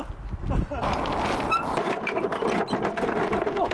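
A man's voice calling out and laughing, with a few short knocks early on.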